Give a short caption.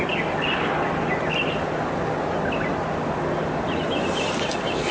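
Small birds chirping on and off over a steady low background hum; the chirping turns busier.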